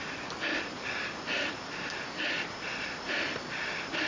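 A hiker breathing hard while climbing steep trail steps: a strong breath about once a second, with softer breaths between.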